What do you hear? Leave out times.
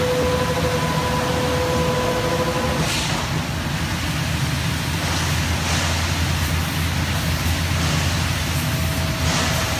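Mazak Super Turbo X510 Mk II CNC laser cutter running: a steady machine hum with faint whining tones.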